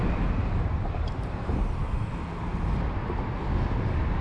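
Wind buffeting the microphone: a steady, loud, flickering rumble.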